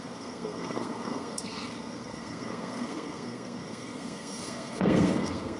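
A firework shell bursts with one loud boom about five seconds in, its rumble trailing off over most of a second, after a small pop earlier on. Crickets keep up a steady high trill underneath.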